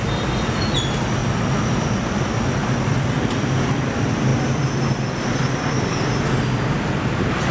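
Diesel train engine running, a steady low rumble.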